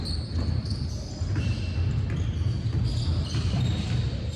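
Basketball game on a gym floor: the ball being dribbled and bouncing, with brief high squeaks.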